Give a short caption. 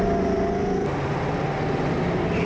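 Rental go-kart engine running under throttle, heard up close from on board. Its pitch climbs slowly along the straights and drops back into the corners. The note jumps abruptly a few times between stretches of driving.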